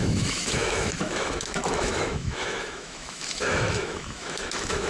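Mountain bike riding fast down a dirt forest trail: a steady rush of tyres on loose dirt and wind, with the bike rattling and a few sharp clicks and knocks from the frame and drivetrain over bumps.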